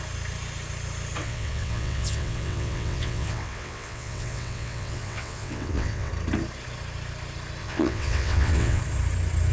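Small tractor engine running under load, its note rising and easing as it drives the hydraulic backhoe swinging and digging into soil. A few sharp knocks from the bucket and digging, the loudest about eight seconds in.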